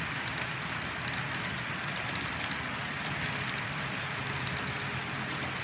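Model freight train of tank cars and covered hoppers rolling past at speed: a steady rattle of small metal wheels on the track, with many light clicks.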